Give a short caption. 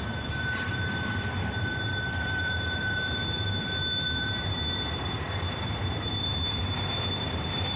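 Double-stack intermodal freight train's well cars rolling past with a steady rumble that slowly grows louder, and wheels squealing in thin steady high tones.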